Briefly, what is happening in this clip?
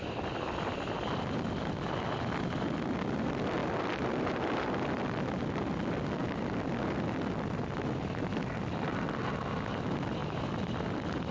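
Steady rush of wind over the microphone of a camera riding a track bike at speed around a banked wooden velodrome, mixed with the hum of tyres on the wooden boards.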